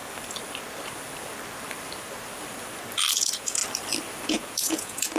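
Biting into and chewing crisp fried food: a loud crunch about two and a half seconds in, then a run of sharp crunches as it is chewed.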